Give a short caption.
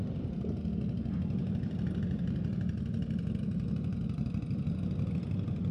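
CFMoto CForce 1000 ATV's V-twin engine running at steady low revs while rolling down a steep slope, held back by engine braking.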